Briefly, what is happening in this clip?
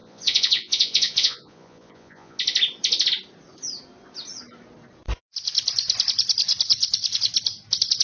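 Ciblek gunung (a prinia) singing: short, sharp high chirping phrases.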